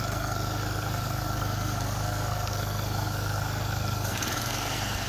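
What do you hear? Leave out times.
Ariens Zoom 1840 zero-turn mower's 18 hp Kohler engine running steadily as the mower is driven through long grass.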